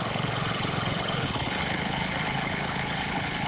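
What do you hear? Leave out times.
Motorcycle engine running steadily while riding, heard from on the bike itself.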